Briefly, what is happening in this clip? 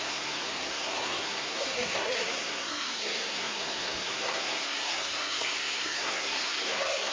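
Steady hissing background noise with scattered, indistinct voices of people talking.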